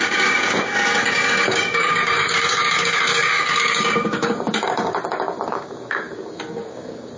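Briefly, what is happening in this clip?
A Hexbug robot bug toy buzzing and clattering as its vibration motor drives it across the floor.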